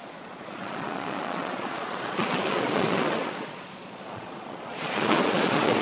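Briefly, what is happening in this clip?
Small waves breaking and washing up a sandy beach.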